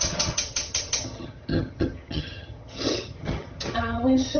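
A quick run of about eight sharp clicks in the first second, then a few scattered knocks. Near the end a woman starts singing.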